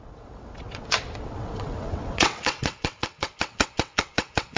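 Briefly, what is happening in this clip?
Tippmann TMC paintball marker firing in semi-automatic strings.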